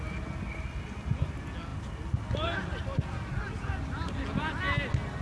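Football kicked on a grass pitch: a few sharp thuds, the loudest about two and a half and four and a half seconds in, with players' shouts calling between them.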